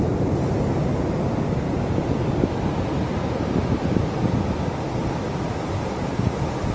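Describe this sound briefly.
Ocean surf breaking on the shore: a steady rushing wash that slowly swells and eases.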